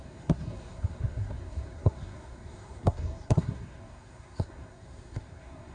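About half a dozen sharp thuds of a football being struck and meeting the goalkeeper's gloves, the ground or the goal, spread out, the loudest about three seconds in with another just after.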